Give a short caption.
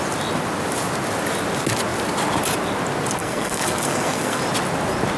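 Near-quiet outdoor air with a few scattered knocks and scrapes of boots and hands against a tree trunk while climbing it.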